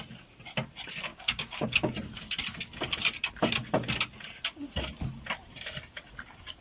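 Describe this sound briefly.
White spitz-type puppies playing on dirt: scuffling and scratching, with a few short puppy sounds.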